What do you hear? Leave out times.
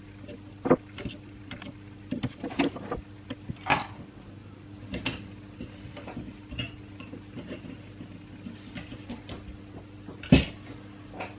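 Irregular small clicks, taps and clatter of hands handling tools and a circuit board on a workbench: a soldering iron picked up and the board turned over in its clamping PCB holder.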